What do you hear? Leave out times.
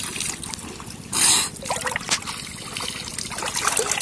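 Water splashing and trickling as a person wading in shallow water rinses a cast net and scoops water with the hands. The splashes come irregularly.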